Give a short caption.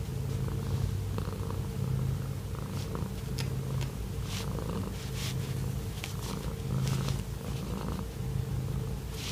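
Domestic cat purring softly and steadily.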